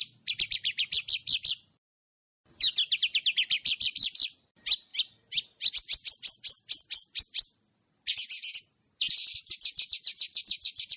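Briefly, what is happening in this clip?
Songbird singing fast rolling trills.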